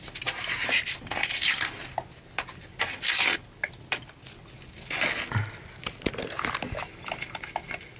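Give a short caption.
Wallpaper being ripped off a wall in irregular tearing and crackling bursts, with a dog pulling at the strips with its mouth.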